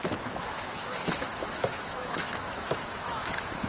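Dragon boat paddles catching and splashing in the water in a quick, uneven rhythm of about two strokes a second, over a steady hiss of water and wind.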